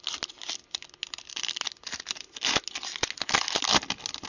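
A trading-card pack's foil wrapper being torn open and crinkled as the cards are pulled out. It makes a run of crackling rustles and sharp clicks, busiest and loudest in the second half.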